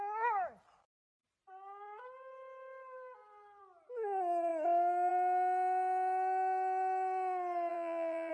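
Siberian huskies howling: a short wavering yowl, then after a brief pause a quieter howl that steps between pitches, then about four seconds in a loud long howl held at one pitch and slowly dropping.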